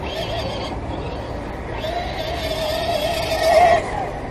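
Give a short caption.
Electric motor and geared drivetrain of a radio-controlled crawler truck whining as it climbs over dirt and rocks, in three throttle bursts.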